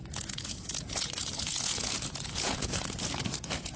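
Foil wrapper of a Topps baseball card pack crinkling and tearing as the pack is opened by hand, in a dense run of crackles.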